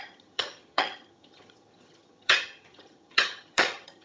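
A metal fork striking the side of a ceramic bowl six times at uneven intervals while mixing mashed potato filling, each hit a sharp clink with a brief ring.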